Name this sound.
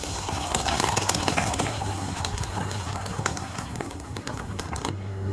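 pouring water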